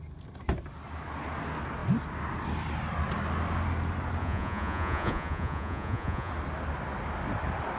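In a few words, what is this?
car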